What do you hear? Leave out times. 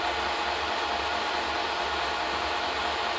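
Steady mechanical whir and hum of a film projector running, with a fast, even flutter underneath and no change in level.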